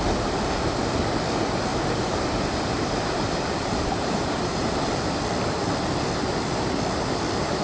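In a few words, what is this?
waterfall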